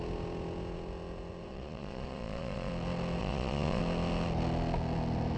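Ducati Diavel's L-twin engine running while riding, easing off about one and a half seconds in, then pulling harder with its pitch rising and getting louder, over rough wind noise.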